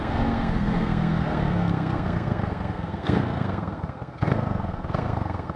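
Motorcycle engine with an aftermarket USA Racing exhaust running under steady throttle, then easing off with the pitch falling, with three sharp pops on the overrun about two and a half, four and four and a half seconds in.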